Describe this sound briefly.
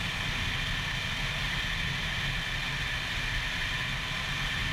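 Gas Gas EC SMR 125 two-stroke single-cylinder engine running at steady road speed, with heavy wind rumble on the helmet camera.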